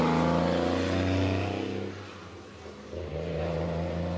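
Heavy diesel engine of a Shacman dump truck running as it passes close by, fading out about two seconds in. A second vehicle's engine rises about a second later.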